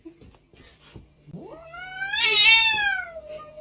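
Domestic cat yowling: one long drawn-out call that starts about halfway through, climbs, then sags slowly and is still going at the end. It is a threat yowl at the cat facing it.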